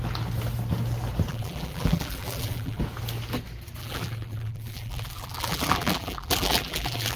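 Crumpled newspaper packing crinkling and rustling as it is pulled out of a cardboard box and unwrapped by hand, getting louder near the end.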